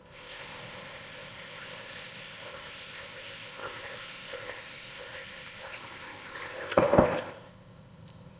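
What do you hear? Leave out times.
Kitchen tap running into a bowl of red lentils in a sink while a hand rubs the lentils to rinse them, a steady hiss of water.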